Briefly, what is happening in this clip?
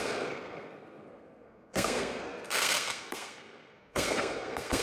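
Kripton (Pyro Diablo) 'Big Shark' 9-shot, 200-gram consumer firework cake firing.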